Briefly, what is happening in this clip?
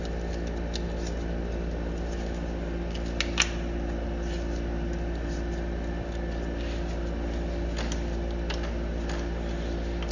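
Hand work on a car's serpentine belt and its tensioner with a half-inch ratchet.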